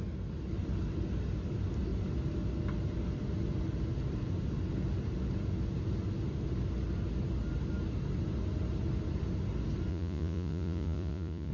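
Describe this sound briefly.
Inside the cabin of a Boeing 777-300ER on approach with flaps extended: a steady low rumble of airflow and GE90 jet engine noise.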